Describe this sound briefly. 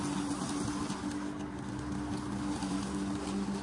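Walk-behind lawn mower running steadily as it is pushed across grass, a constant hum with a rushing noise over it.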